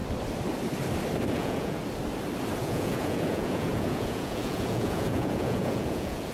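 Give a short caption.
Ocean surf.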